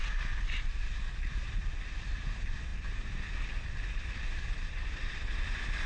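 Skis sliding and scraping on packed snow with a steady hiss, under a low rumble of wind buffeting the camera's microphone. There are two brief sharper scrapes in the first second, and the hiss swells near the end.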